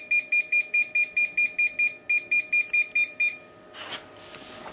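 Cavitation slimming machine's touchscreen beeping rapidly, about six short high beeps a second, as the intensity setting is stepped up to maximum. The beeps stop about three and a half seconds in, leaving a faint steady hum and a brief rustle.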